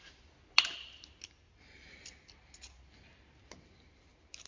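Small metal clicks and light scraping of a seal pick and small screwdriver working a seal out of its groove in the steel gland of a Case 621 wheel loader's bucket curl cylinder, with one sharp click about a second in.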